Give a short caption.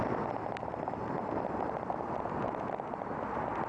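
Road traffic heard from a moving bicycle, under a steady rush of wind on the microphone.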